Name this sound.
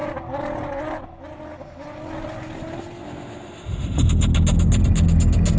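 car engine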